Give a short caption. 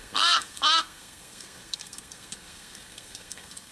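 Common raven calling with harsh croaks.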